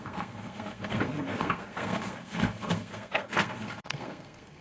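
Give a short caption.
A metal spoon spreading and patting a moist filling of chopped greens and potato over raw dough, with soft squishing and irregular light scrapes and taps.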